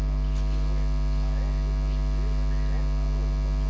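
Steady electrical mains hum: a constant low buzz with many evenly spaced overtones that holds level throughout.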